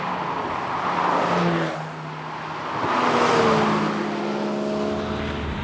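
Two Porsche flat-six sports cars, a 911 Turbo and a Cayman GT4, driving past one after the other. Engine and tyre noise swells and fades twice, and the second pass has its engine pitch falling as it goes by.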